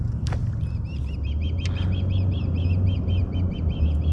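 A bird calling in a fast, even series of short chirps, about five a second, starting about a second in, over a steady low rumble.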